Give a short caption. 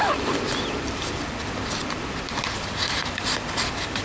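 Crinkling and tearing of a Pokémon trading-card blister pack and its foil booster pack being opened by hand.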